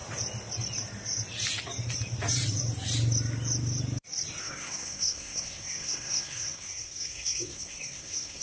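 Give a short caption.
Insects chirping in a steady, regular pulsing trill over a continuous high-pitched buzz, with a low rumble underneath for the first two thirds.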